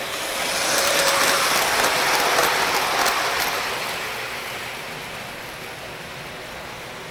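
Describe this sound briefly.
O-scale model passenger train, lighted silver Amfleet-style cars, running past on three-rail track. The rolling of its wheels grows louder, peaks with a few faint clicks, and fades away as it passes.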